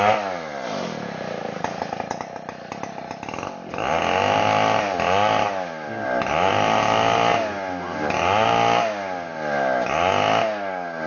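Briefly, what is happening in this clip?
A chainsaw engine running off-camera, revving up and falling back over and over, easing to a lower, quieter run a couple of times.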